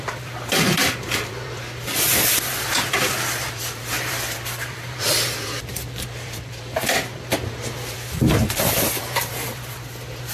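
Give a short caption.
Jackets being hung on plastic coat hangers on a curtain rod: soft rustling of coat fabric with a few sharp clicks and knocks of hangers against the rod, at irregular moments.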